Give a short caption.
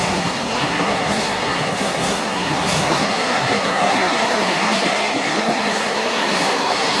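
Long container freight train passing at speed, its wagon wheels clattering over the rail joints in a steady run of clickety-clack.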